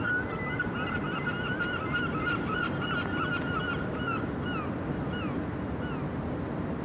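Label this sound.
bird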